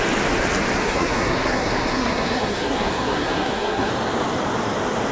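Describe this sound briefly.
Lake water lapping and rippling against the hull of a moving canoe, a steady wash.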